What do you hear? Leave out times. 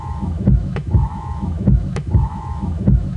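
Suspense soundtrack pulse.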